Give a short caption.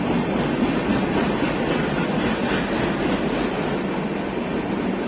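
Indian Railways express train coaches rolling past a platform, wheels running on the rails in a loud, steady noise.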